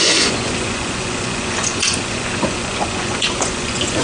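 A person breathes out once, a short breathy puff just after the start, followed by a few faint small clicks in an otherwise quiet room.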